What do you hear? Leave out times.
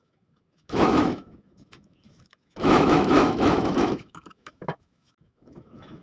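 Sewing machine stitching a zipper tape onto jacket fabric in short runs.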